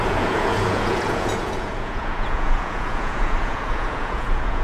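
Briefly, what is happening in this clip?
City street traffic with trams.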